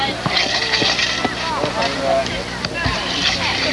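Soccer players' indistinct shouts and calls across the field during play, several voices overlapping, with a few sharp knocks and a steady low hum underneath.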